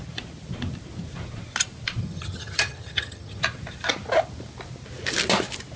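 Clear plastic case of a Maxell UR60 blank cassette clicking and tapping as small hands turn it over and work it open, in scattered sharp clicks with the loudest cluster about five seconds in.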